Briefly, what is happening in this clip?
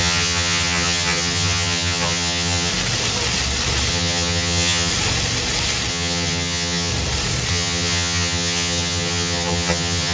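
Bacon strips sizzling in oil in a nonstick frying pan.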